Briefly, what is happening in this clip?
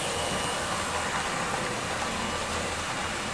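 HO-scale model trains running on the layout track: a steady whirring of wheels on rails and small electric motors, with a faint high whine.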